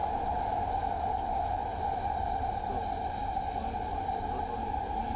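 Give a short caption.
Doha Metro train running at speed, heard from inside the car: a steady electric whine over a low rumble of the wheels on the rails.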